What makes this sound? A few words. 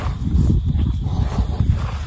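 cattle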